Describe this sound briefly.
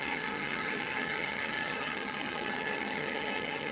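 A motor running steadily with a high whine made of several steady tones.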